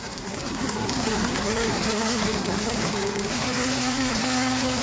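Quadcopter's electric motors and propellers heard through its onboard camera: a loud, steady whine over a rush of air, its pitch stepping up slightly about three and a half seconds in.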